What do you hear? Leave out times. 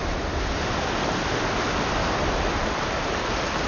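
Gulf surf washing ashore.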